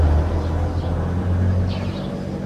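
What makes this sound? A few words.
engine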